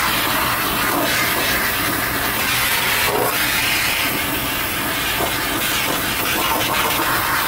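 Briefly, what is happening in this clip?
Small handheld gas torch held over wet poured acrylic paint, its flame making a faint, steady hiss as it warms the paint surface to bring up cells.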